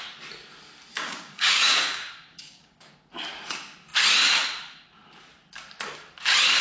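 Cordless drill-driver spinning out the rocker arm bolts on an LS 4.8 V8's cylinder head. It runs in short spurts about every two and a half seconds, each a brief blip of the trigger followed by a half-second spin, one bolt after another.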